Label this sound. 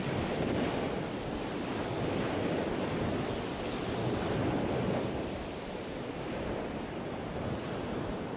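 ocean waves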